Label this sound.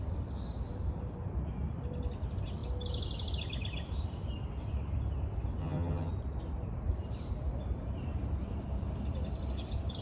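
bird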